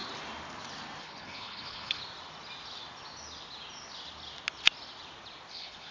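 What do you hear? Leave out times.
Outdoor ambience: a steady hiss with faint bird chirping, broken by several sharp clicks.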